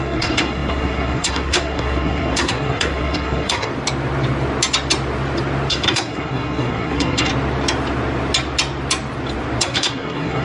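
Ratchet wrench clicking in irregular runs as it is worked back and forth, tightening the 19 mm bolts that hold a front brake caliper carrier to the hub. A steady low hum runs underneath.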